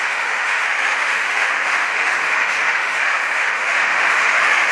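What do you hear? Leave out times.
Deputies applauding from their benches: many people clapping together in a steady ovation.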